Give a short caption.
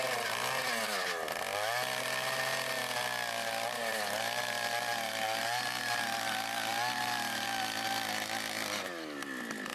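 Oshima 2PS earth auger's 54 cc two-stroke engine running at full throttle as a 150 mm auger bit bores into hard, stony ground.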